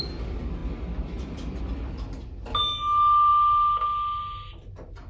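Stannah passenger lift travelling with a low, steady hum after a short high beep at the start; about 2.5 s in, the arrival chime sounds one long ding, held for about two seconds, as the car reaches the floor and the doors open.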